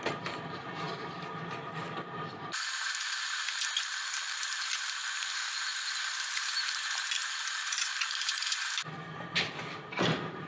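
Hand-handling noise from a van's rear-door pop-out window: small clicks and rattles as the window frame and its latch are worked. In the middle there is a stretch of thin, high hiss with ticks, and near the end come two sharp latch clicks about half a second apart.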